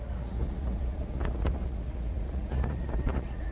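Engine of an open-sided river passenger boat running with a steady low rumble, wind buffeting the microphone. A few sharp knocks come through, the loudest near the end.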